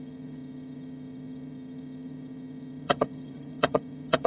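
Computer mouse clicking three times, each a quick double click-clack of the button pressing and releasing. The clicks start about three seconds in and come roughly half a second apart, over a faint steady electrical hum.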